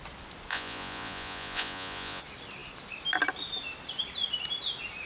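Sharp taps of a knife blade knocked against an egg's shell to crack it: two single taps about a second apart, then a quick cluster of clicks. A small bird chirps in the background after the cluster.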